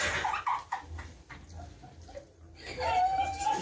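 High-pitched giggling from women and girls: short yelps about half a second in, then one drawn-out squealing note near the end.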